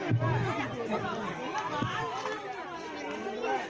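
A group of children's and young women's voices chattering and calling out over one another, no single voice clear.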